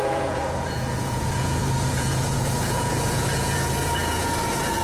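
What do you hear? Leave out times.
A GE ES44AH diesel locomotive's Nathan K5HLL five-chime air horn sounds several blasts as the train passes.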